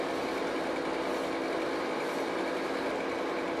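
Steady mechanical hum with several held tones over an even hiss, typical of the water pump that drives the current through a cold-water immersion tank.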